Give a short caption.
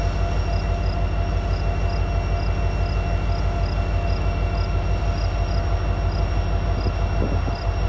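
Union Pacific SD70ACe diesel-electric locomotive's EMD 710 two-stroke V16 engine running close by, a steady, loud drone with an even pulsing beat.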